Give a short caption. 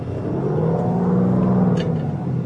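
Motorboat engine running with a steady low hum.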